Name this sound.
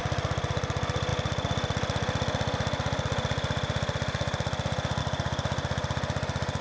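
garden tractor engine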